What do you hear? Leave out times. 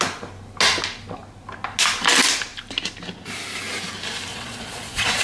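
Thin plastic water bottle crackling with sharp snaps as it is gripped and drunk from, several times over.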